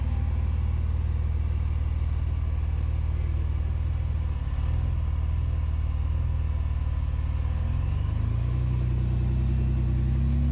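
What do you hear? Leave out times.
Jeep Wrangler JK rock crawler's engine running under load, revved up and eased off several times as the Jeep tries to climb a steep rock ledge.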